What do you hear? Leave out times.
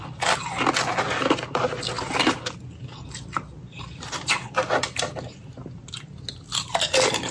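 A person chewing crushed ice close to the microphone: dense, irregular crunches.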